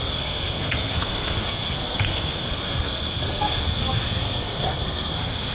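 Steady chorus of insects such as crickets, a continuous high-pitched trilling, with a couple of faint short clicks about one and two seconds in.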